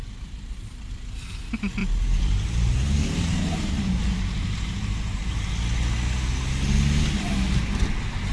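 Car engine and road noise heard from inside the cabin: the engine pulls harder about one and a half seconds in, revs rising, holds, then eases off near the end.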